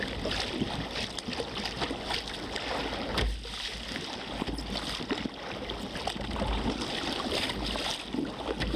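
Waves slapping and splashing against a sea kayak's hull in rough, choppy swell, with irregular bursts of spray. Gusty wind rumbles on the microphone.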